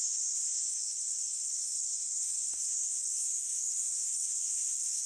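A steady, high-pitched insect chorus, a continuous shrill drone with no breaks.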